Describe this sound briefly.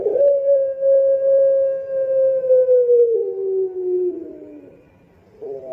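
Caged Barbary dove (puter) cooing its long call: a short rolling coo.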